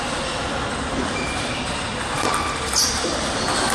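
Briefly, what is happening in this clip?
Table tennis rallies: the plastic ball clicking off rubber paddles and the table in quick runs of sharp knocks, several rallies in a row, echoing in a large hall.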